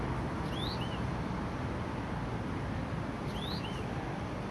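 A small songbird gives two short calls about three seconds apart, each a quick rising whistle followed by a brief lower note, over steady background noise.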